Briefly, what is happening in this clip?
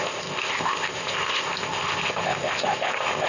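Hands handling a box of pancake mix and a small steel bowl: scattered light clicks, knocks and rustles over a steady low hum.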